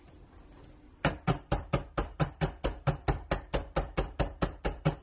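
Soap mold in its wire frame knocked repeatedly against a countertop: about twenty quick, even knocks, roughly five a second, starting about a second in and stopping just before the end.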